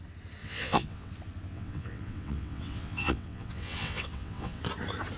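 A few short clicks and knocks as an OBD diagnostic cable's plastic connector is handled and pushed into a car's OBD port, over a steady low hum.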